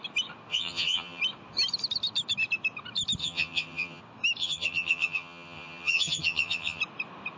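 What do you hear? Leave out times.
Bald eagles calling.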